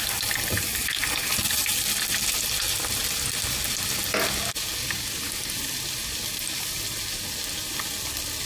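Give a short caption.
Hot oil sizzling and crackling around battered onion rings frying in a pan.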